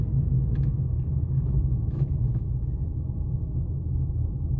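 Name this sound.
tram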